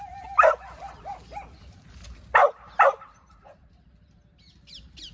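Pit bull puppy barking during play: a wavering high whine, a loud bark about half a second in, then two more sharp barks close together.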